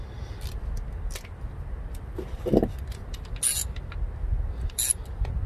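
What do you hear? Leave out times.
Sockets and a ratchet extension being handled and fitted together: scattered light metallic clicks and clinks.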